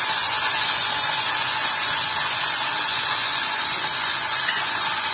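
Athalakkai (small wild bitter gourds) sizzling in hot oil in a kadai while being sautéed: a steady, even hiss.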